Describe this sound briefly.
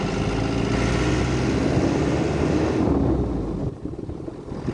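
A vehicle's engine heard from on board while driving, with road noise.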